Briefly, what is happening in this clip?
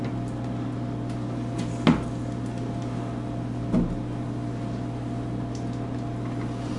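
A spatula knocking and scraping against a stainless steel mixing bowl and a metal bundt pan while thick cake batter is scooped across.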